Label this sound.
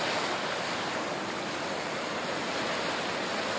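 ocean waves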